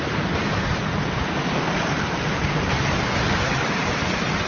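Steady wash of ocean surf against the rocks below a sea cliff, mixed with wind.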